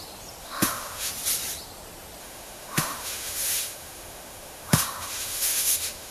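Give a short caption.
Acupressure massage on the forearm, recorded close-up.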